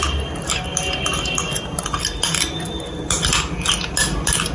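Irregular light clicks and taps of a metal spoon against a metal pressure-cooker pot as ghee is spooned into thick haleem, growing more frequent from about three seconds in.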